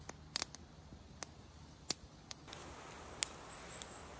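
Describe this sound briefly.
Wood fire crackling in a small Bushbox LF Titanium folding wood stove: irregular sharp pops and snaps over a low steady hiss.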